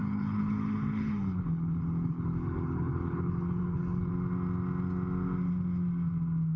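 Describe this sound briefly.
Toyota MR2's normally aspirated engine heard from inside the car under hard acceleration.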